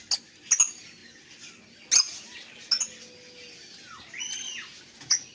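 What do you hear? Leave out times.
Flock of caged lovebirds calling.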